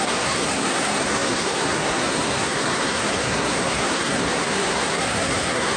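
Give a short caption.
Waterfall pouring over rock ledges into a pool: a steady, unbroken rush of water.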